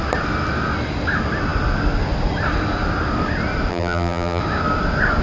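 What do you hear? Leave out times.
Birds calling outdoors.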